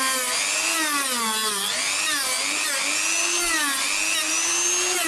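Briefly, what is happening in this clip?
Dremel rotary multi-tool whining as its 80-grit sanding wheel grinds paint off a cracked plastic car bumper. The pitch repeatedly sags as the wheel is pressed into the bumper and climbs back as it eases off.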